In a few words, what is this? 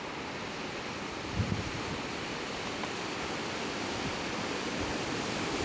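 ocean surf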